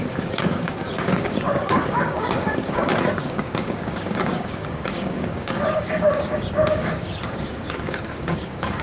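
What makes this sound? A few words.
inline skates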